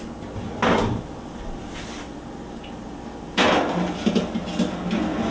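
An enamelware roasting pan with its lid on knocks sharply once against metal about a second in. From a little past halfway it scrapes and rattles on the wire oven rack as it is slid into the oven.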